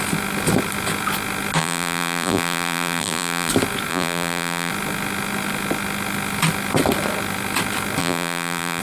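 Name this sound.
craft awl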